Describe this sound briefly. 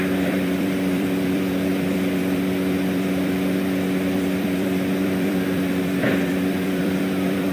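Kitten meowing.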